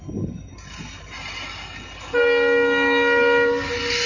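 Diesel locomotive of a broad-gauge train sounding its horn once, a loud steady blast of about a second and a half starting about two seconds in, over the low rumble of the moving train.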